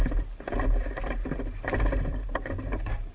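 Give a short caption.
Wind rumble and handling noise on an action camera's microphone, with irregular rustling surges as the player moves through long grass carrying an airsoft rifle.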